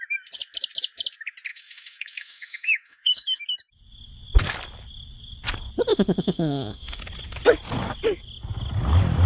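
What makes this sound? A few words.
birds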